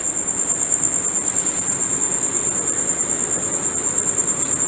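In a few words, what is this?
insect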